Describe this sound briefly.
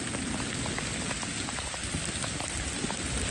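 Steady rain falling, with many close, sharp drops pattering irregularly over an even hiss.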